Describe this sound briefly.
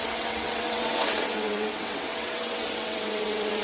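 Corded upright vacuum cleaner switched on and running steadily on carpet, with a high whine over its motor tone. A few sharp clicks sound through the run.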